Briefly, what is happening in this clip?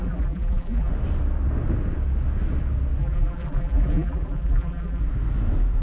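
Car engine and tyre noise heard from inside the cabin while driving slowly through town, a steady low rumble.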